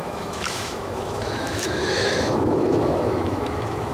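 Wind buffeting the microphone, a steady rumbling noise that swells in a gust in the second half.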